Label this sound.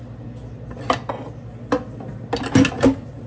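kitchen faucet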